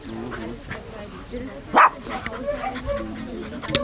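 A puppy barks once, short and sharp, about two seconds in, over faint voices. A brief click comes near the end.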